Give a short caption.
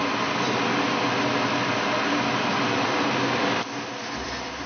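Airbrush spraying pearl paint in a steady hiss.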